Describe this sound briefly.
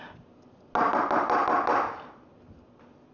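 A man laughing in two bouts of quick, even 'ha-ha' pulses.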